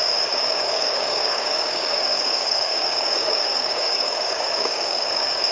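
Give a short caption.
Night chorus of crickets: a steady, unbroken high-pitched trill over a soft hiss of other insects.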